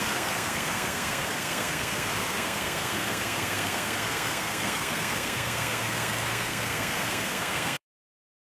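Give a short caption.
Rain-swollen creek in flood, fast-moving water rushing and churning against a concrete bridge pier and wall: a loud, steady rushing.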